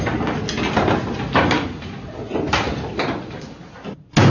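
Wooden classroom desks knocking and thumping as students bang against them and settle into their seats, a string of separate knocks. One much louder bang comes near the end.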